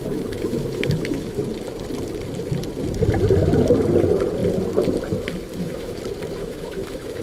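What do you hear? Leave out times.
Scuba diver's exhaled bubbles from a regulator, heard underwater.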